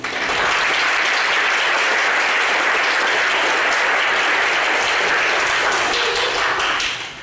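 Congregation applauding steadily for about seven seconds, beginning just after the singing ends and dying away near the end.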